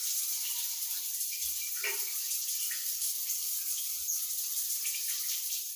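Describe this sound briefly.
Shower running.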